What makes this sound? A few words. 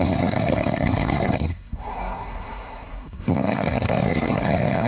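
dog snoring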